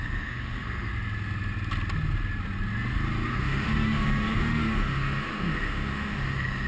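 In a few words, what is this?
ATV engine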